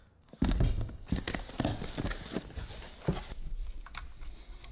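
Cardboard boxes and their packing being handled: a run of knocks and thuds in the first two seconds and one more a little past three seconds, with rustling throughout.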